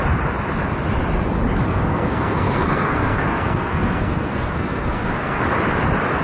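Steady rush of surf breaking and washing on the beach, with wind rumbling on the microphone.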